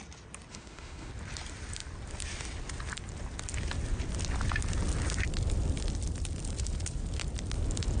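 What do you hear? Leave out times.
Wood fire of freshly lit split kindling catching and burning.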